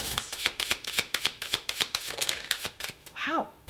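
A deck of oracle cards being shuffled by hand: a rapid, irregular run of soft card clicks that stops about three seconds in. A brief faint murmur of voice follows near the end.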